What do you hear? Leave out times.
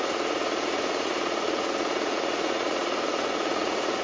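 Super 8 film projector running: a steady motor whir with a fast, even clatter from the film advance.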